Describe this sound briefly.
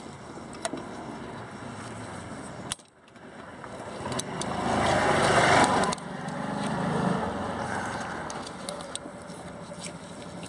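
Socket ratchet clicking and steel tools scraping and knocking on metal as the exhaust muffler bolts of a Yamaha Axis 90 scooter are undone, in scattered sharp clicks with a few short drop-outs.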